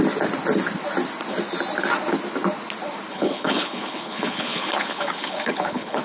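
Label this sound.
fuel can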